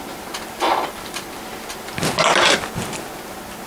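Card stock being handled and trimmed with scissors: faint paper rustling, with a short, louder crackle of card and blades about two and a half seconds in.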